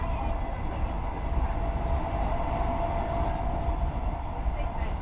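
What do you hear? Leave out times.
Class 153 single-car diesel railcar drawing in along the platform, its underfloor diesel engine and wheels growing steadily louder as it comes alongside.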